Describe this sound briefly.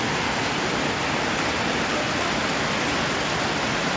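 Heavy rain falling on a corrugated metal roof, a steady, even hiss.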